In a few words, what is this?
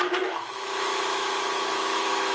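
lathe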